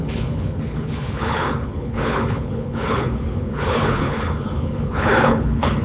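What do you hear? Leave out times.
Cleaning in a small tiled bathroom.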